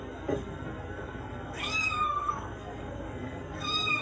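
Kitten of about nine weeks meowing twice while being bathed in a sink, two high-pitched cries about two seconds apart. The cries are protest at being washed, which she calls "calling for help".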